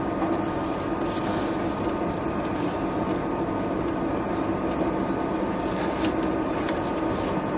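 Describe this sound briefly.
Steady running noise inside a TGV Atlantique passenger car at speed: wheels on the rails with a constant hum and a thin high steady tone, the electrical sound of the AC traction equipment typical of the TGV Atlantique, and a few faint ticks.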